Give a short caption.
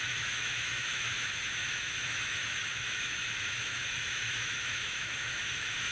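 Bajaj Pulsar 200 NS single-cylinder engine running steadily while riding at speed, under a steady rush of wind and road noise.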